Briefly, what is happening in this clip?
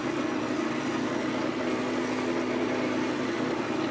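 Gas engine of a Yardmax YD4103 power wheelbarrow running steadily as it drives fully loaded with about 660 lb of gravel and concrete bags.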